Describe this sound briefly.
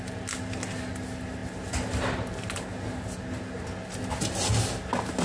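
Foil-wrapped chocolate pieces tapped and clicked into place around a tray, over a steady electrical hum.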